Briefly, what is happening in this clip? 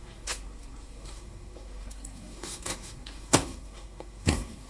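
Close-up chewing of a fresh green salad: crisp lettuce and cabbage leaves crunching in the mouth, with sharp crunches at irregular intervals over a faint low hum.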